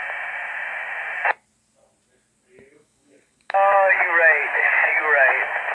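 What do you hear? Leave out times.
Ham radio transceiver speaker.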